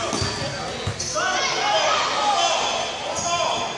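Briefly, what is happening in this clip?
Basketball dribbling and bouncing on a gym floor during a youth game, with squeaks and thuds of play, under spectators' chatter and shouts that echo in a large hall.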